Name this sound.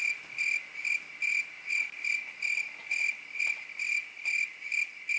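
cricket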